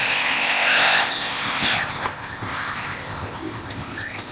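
Brushless electric RC cars racing on a dirt off-road track, their motors and tyres making a high rushing noise that weakens after about two seconds.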